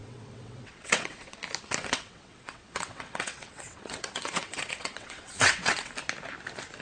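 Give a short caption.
Paper tea-bag wrapper being torn open and crinkled by hand.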